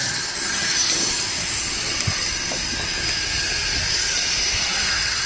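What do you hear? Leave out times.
Steady hiss of outdoor background noise.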